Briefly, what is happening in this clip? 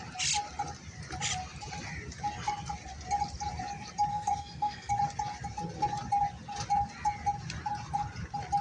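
A herd of dromedary camels moving past, with animal sounds and scattered clicks of feet on gravel. A steady, wavering high tone runs underneath, with a few sharp strikes early on.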